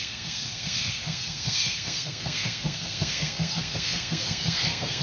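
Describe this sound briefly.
Narrow-gauge steam locomotive 99 1782-4 pulling away and passing close by.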